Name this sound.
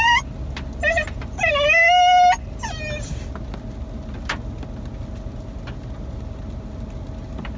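dog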